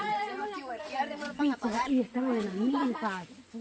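Women's voices talking among themselves, not clearly worded, over a steady faint high-pitched hiss.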